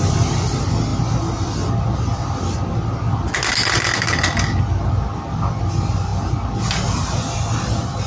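Aerosol spray-paint can spraying one short burst of paint about three and a half seconds in, with a low steady hum underneath.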